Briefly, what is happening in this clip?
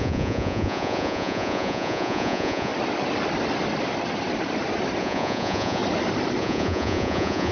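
Floodwater in a swollen river rushing and churning over and below a low bridge, a steady noise of fast-flowing water.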